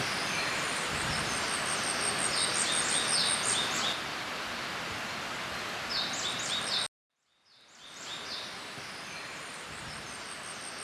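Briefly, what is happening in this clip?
Forest ambience: small birds singing high, thin trills and short chirps again and again over a steady hiss.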